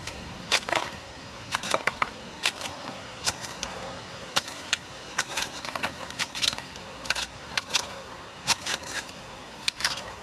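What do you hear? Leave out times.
Gravel and stones scraping and clinking as a creek-bed sample is dug and dropped into a gold pan.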